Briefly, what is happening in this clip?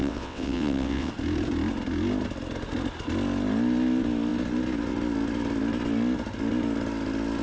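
Dirt bike engine under way.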